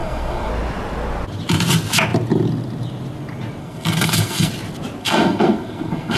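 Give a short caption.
Serrated knife slicing through an apple and knocking on a wooden cutting board: irregular sharp chops, several in quick groups of two or three.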